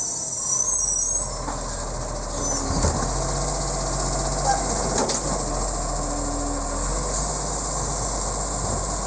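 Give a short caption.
Side-loader garbage truck's diesel engine running, with its hydraulic lifting arm working: a steady mechanical drone with a few scattered clanks and knocks as bins are picked up and emptied.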